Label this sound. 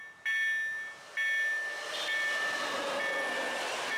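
crossing bell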